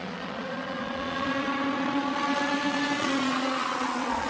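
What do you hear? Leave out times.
A pack of IAME X30 125cc two-stroke kart engines racing.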